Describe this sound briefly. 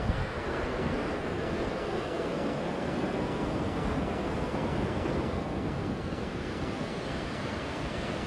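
Steady rushing of mountain creek rapids.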